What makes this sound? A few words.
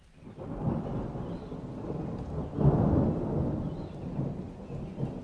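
rumble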